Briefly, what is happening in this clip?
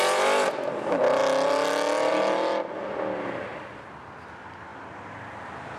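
Aston Martin Vantage on a custom exhaust, revved repeatedly while standing, each rev rising and falling in pitch.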